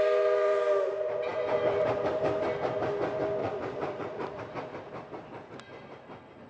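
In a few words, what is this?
steam whistle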